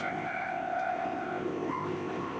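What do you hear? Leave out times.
Running noise heard at the gangway between a KiHa 28 and a KiHa 52 diesel railcar under way: DMH17-series diesel engines and wheels on the rails, with occasional sharp clanks from the steel gangway plates as the cars shift against each other.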